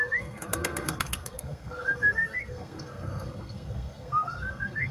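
A bird singing: three short phrases of quick notes stepping upward in pitch, about two seconds apart, with a quick run of sharp clicks about a second in.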